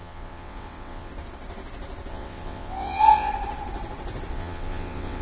Recording with a Tascam DR-05
on June 27th, 2021 between Bad Doberan and Heiligendamm